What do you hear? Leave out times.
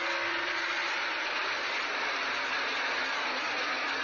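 A pack of NASCAR stock cars racing past at speed: a loud, steady wash of V8 engine noise.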